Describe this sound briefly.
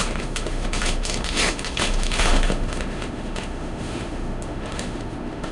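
Foil wrapper of a Panini Elite basketball trading-card pack being torn open and crumpled, with irregular crinkling and tearing crackles.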